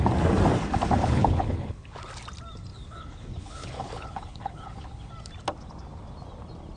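A plastic kayak hull scraping and sliding over a concrete boat ramp as it is pushed off into the water, a loud rough noise with clicks that stops about one and a half seconds in. After that, over quiet water, waterfowl call several times in short honks, with a single sharp click near the end.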